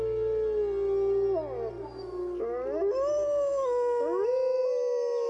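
Wolves howling: one long howl held at much the same pitch, dipping down and back up, with a second howl gliding up and down across it. The howling cuts off abruptly near the end.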